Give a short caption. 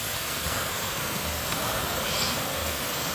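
Surf washing in over a flat sandy beach, a steady rushing of waves, with wind rumbling on the microphone.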